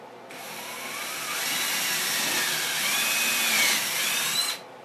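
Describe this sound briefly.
Handheld power drill running into a wooden guitar body.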